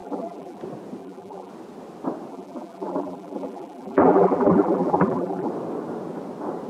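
Fireworks shells bursting at a distance: a series of dull booms, with a cluster of loud bangs about three and a half seconds in that die away slowly.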